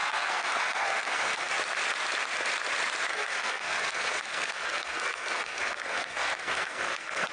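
Spectators applauding after a badminton rally; the applause thins toward the end into separate, scattered claps.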